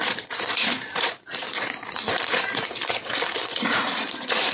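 Packaging crinkling as it is handled, in irregular crackles.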